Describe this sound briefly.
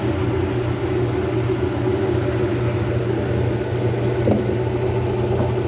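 Garbage disposal motor running steadily with a constant hum while the water from both half-filled sink basins drains through it, run to shake the newly installed ABS drain pipes as a leak test.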